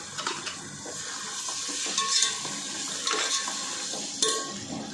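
Tomato-and-onion masala with freshly added ginger-garlic-green chilli paste sizzling in an aluminium pot while a metal slotted spoon stirs it, scraping and knocking against the pot. The sharpest clink of spoon on pot comes about four seconds in.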